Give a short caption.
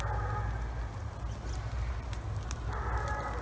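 Smouldering brush burn pile crackling, with sharp pops scattered throughout over a low steady rumble.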